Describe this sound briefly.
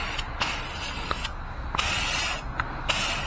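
Aerosol spray can of Rust-Oleum truck bed liner coating hissing in a rapid series of short bursts as the nozzle is pressed and released again and again.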